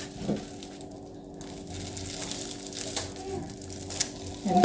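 Plastic food packaging crinkling and rustling as it is handled, with a few light clicks over a faint steady hum. A sharp knock comes right at the end.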